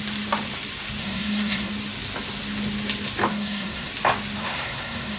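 Grated carrot and onion frying in a pan with a soft, steady sizzle over a steady low hum, with a few faint clicks in the middle.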